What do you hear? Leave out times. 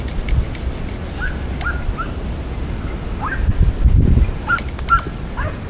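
Dogs yelping in short, high calls, repeated several times, among scattered sharp clicks.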